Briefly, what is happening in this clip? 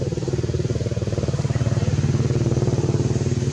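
Motorcycle engine running.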